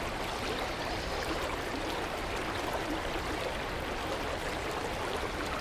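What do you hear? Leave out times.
River water flowing over rocks in a steady, even rush.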